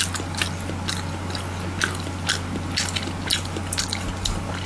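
A person eating close to the microphone: quiet chewing with a dozen or so soft, scattered clicks from the mouth and from chopsticks in the food pan, over a steady low hum.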